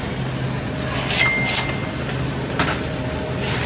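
Shopping cart wheels rolling and rattling over a supermarket floor against a steady low hum of store noise. There are a few sharp clacks about one and a half seconds in and again near three seconds, the first with a brief high beep.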